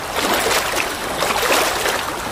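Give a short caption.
Paintbrush bristles scratching and dabbing on canvas with acrylic paint, in an irregular run of short strokes.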